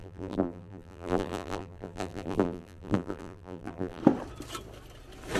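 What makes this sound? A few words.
footsteps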